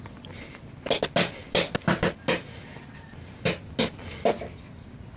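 Handling noise from a small steel brake bleeder bolt being wiped dry in a paper shop towel: about a dozen sharp clicks and taps in an irregular run, most of them packed between about one and two and a half seconds in, the rest spaced out until near the end.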